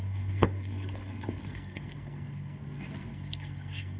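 Swimming pool water trickling and lapping over a steady low hum, with one sharp click about half a second in.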